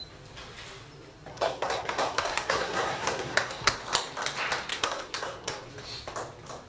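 A small group of people clapping, starting about a second in and thinning out near the end.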